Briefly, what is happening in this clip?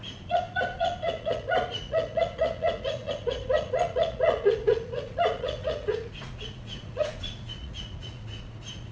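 Bernese mountain dog puppy whining in runs of quick, high whimpers, each run sliding down in pitch, in three bouts with quieter gaps between. The pup is whimpering while recovering from surgery in a cone.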